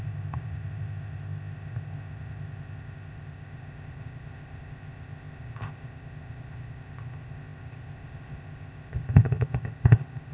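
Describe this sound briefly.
A steady low hum, with computer-keyboard keystrokes.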